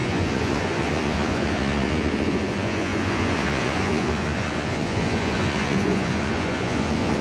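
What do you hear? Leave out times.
Freight train of loaded tank cars rolling past close by: a loud, steady rumble and clatter of steel wheels on the rails.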